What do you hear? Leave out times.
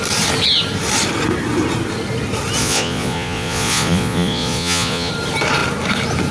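Red onion being sliced by hand against an upright floor-mounted blade.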